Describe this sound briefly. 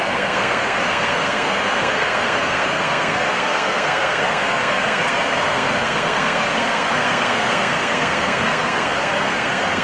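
Steady rushing noise in an Airbus A320 flight deck in flight: the airflow and air-conditioning roar that fills the cockpit, even and unbroken.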